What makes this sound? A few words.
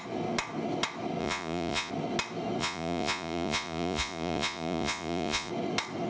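hammer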